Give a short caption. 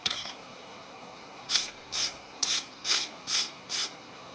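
Blacksmith's hand hammer striking a red-hot steel bar on an anvil.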